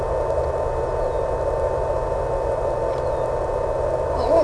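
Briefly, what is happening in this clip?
Steady hissing noise with a constant mid-pitched tone and a low hum, carried as audio over the analog FPV video link of an RC plane in flight.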